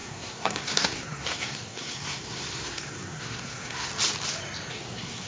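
Packaging being handled during an unboxing: scattered soft clicks and rustles, with a couple of sharper clicks about four seconds in.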